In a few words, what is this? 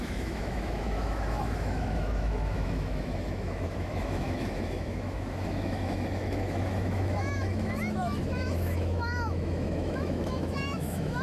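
steam locomotive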